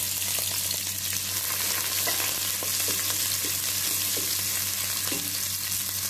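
Sliced red onions sizzling in hot oil with fried garlic in a stainless steel pot, with a steady hiss. A wooden spatula stirs them, with short scrapes and knocks against the pot.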